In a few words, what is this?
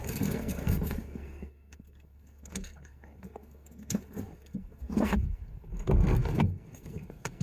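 car engine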